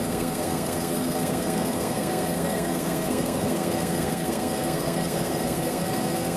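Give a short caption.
Bell 206 JetRanger helicopter in flight, heard from inside the cabin with the doors off. Its single Allison 250 turbine and rotor make a steady noise under wind rush, with a thin high turbine whine.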